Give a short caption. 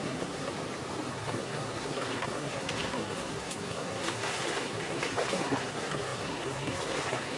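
Steady rush of a flowing stream, with occasional splashes and sloshes from a person wading and working his hands in the water.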